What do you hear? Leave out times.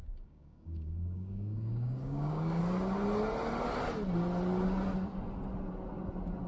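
BMW X6 engine through its TNEER aftermarket cat-back exhaust, heard from inside the cabin while driving.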